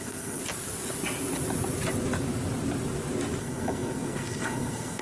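Honey bees buzzing steadily around an open hive, with faint scattered clicks and scrapes of a knife working among the wooden frames and one sharper click about four and a half seconds in.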